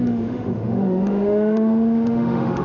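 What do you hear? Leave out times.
Corvette Z06 V8 accelerating hard through the gears. The engine note climbs in pitch several times and drops back at each shift.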